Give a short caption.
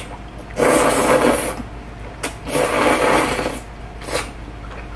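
A person slurping thick udon noodles.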